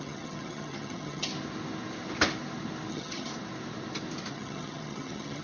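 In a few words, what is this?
room tone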